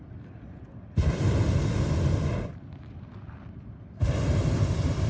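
Hot-air balloon's propane burner firing in two blasts, each about a second and a half long, a loud rushing roar that starts and stops abruptly, heating the envelope for lift-off.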